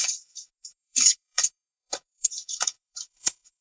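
Tarot cards being shuffled by hand: a string of short swishes broken by three sharp snaps, the loudest about three seconds in.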